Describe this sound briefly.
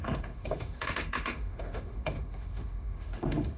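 Scattered small clicks and taps of a model train car's plastic and metal parts being handled and fitted on a workbench.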